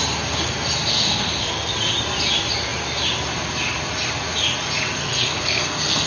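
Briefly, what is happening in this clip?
Small birds giving short, repeated downward-sliding chirps over a steady background hiss of open-air ambience.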